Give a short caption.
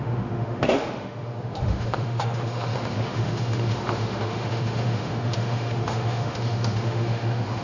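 Diced bacon bubbling and sizzling in a small stainless steel saucepan, cooking slowly in the water it has released. A metal spoon stirs and clicks against the pan now and then.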